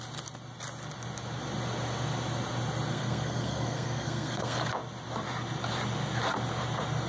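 Packaging handled: rustling and crinkling of paper and packing material with a few sharp clicks, the loudest about five seconds in, over a steady low hum.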